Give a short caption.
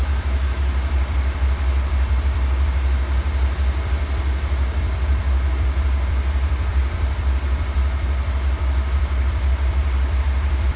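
Amtrak diesel locomotives idling at the head of a stationary passenger train: a steady low rumble.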